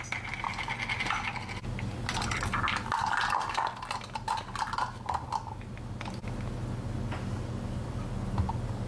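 Measuring spoon and dishes clinking and scraping as a teaspoon of chili powder is scooped out and tipped into a mixing bowl: many short, sharp clicks and clinks, some ringing briefly, over a low steady hum.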